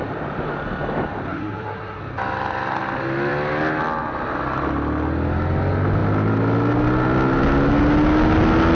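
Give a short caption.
Honda CBR125's single-cylinder four-stroke engine accelerating through the gears.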